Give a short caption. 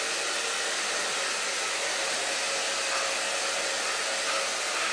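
Handheld electric hair dryer running steadily on one setting: an even rush of blown air with a faint, steady whine from its motor.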